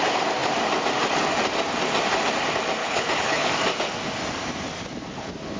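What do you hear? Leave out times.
Tokyu Tamagawa Line electric commuter train passing through a level crossing.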